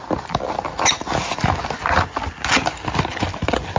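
Hands opening a cardboard hanger box of trading cards and pulling out the card packs: irregular rustling, scraping and sharp clicks, the loudest snap about a second in.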